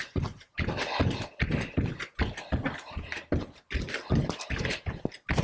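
Bare feet thudding rhythmically on a yoga mat over a wooden floor as they jump from side to side in a plank during mountain climbers, about three or four landings a second.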